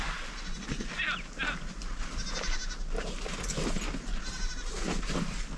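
Goats bleating faintly, with a couple of calls about a second in.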